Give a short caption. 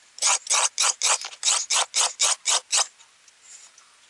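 Hand sanding of a mezzaluna's flat steel blade.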